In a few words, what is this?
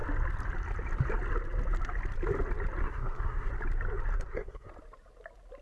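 underwater water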